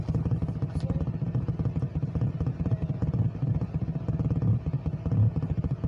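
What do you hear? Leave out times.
A steady low mechanical hum and rumble, unchanging throughout, with a few light clicks and knocks scattered through it.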